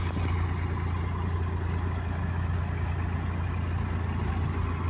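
Diesel farm tractor engines running steadily under load as the tractors pull a stuck trolley, a deep constant engine hum.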